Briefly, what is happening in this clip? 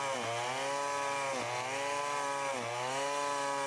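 New West 070 two-stroke chainsaw with a Stihl bar, ripping lengthwise through a timber.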